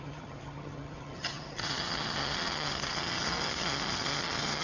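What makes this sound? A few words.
welding arc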